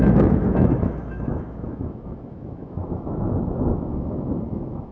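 Thunder: a loud crack, loudest in the first second, trailing into a long rolling rumble that swells once more and then fades away near the end.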